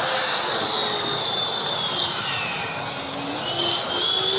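Electric ducted fans of a Freewing MiG-29 RC jet whining in flight, the pitch falling over the first few seconds and rising again about four seconds in.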